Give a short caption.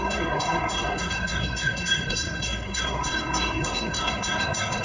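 Railroad crossing bell ringing rapidly while an approaching freight locomotive sounds its horn in a series of blasts, mostly long with a couple of short ones.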